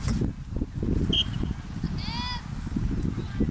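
Wind buffeting the phone's microphone, a dense low rumble. A distant voice calls out once about two and a half seconds in, and a brief high tone sounds just before it.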